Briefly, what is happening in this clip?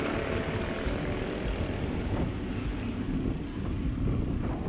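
Wind rushing over the microphone of a handlebar-mounted GoPro while cycling along a city street, with motorcycle and tricycle engines running in the traffic ahead.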